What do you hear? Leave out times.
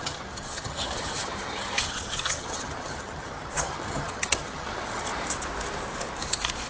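A paper dollar bill crinkling and rustling as fingers fold and crease it, with many sharp, irregular crackles, over a steady low hum.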